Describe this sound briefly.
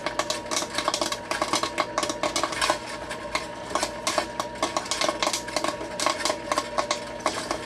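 Popcorn popping rapidly in the hot-oil kettle of a Nostalgia Coca-Cola kettle popcorn maker: a dense, unbroken run of pops over a steady hum from the machine's stirring motor.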